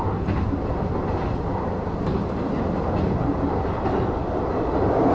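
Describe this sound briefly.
Interior of a Nishitetsu Tenjin Ōmuta Line limited express train running on the line: a steady rumble of wheels on rail, with scattered clicks over the rail joints.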